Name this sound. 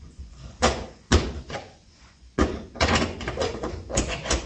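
TV bracket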